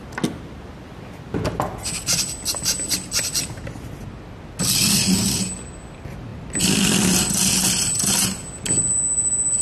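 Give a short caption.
Tiny electric motors and gearboxes of micro RC cars whirring in bursts as the cars pull against each other on a tow string, with a thin high whine in the later runs.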